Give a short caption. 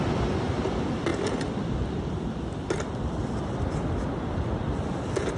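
Steady rush of surf and wind on the microphone, with about five sharp clicks of seashells being dropped into a plastic tub.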